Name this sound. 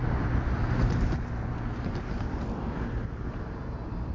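railcar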